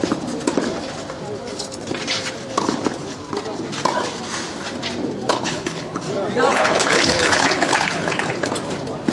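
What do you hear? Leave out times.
Tennis rally.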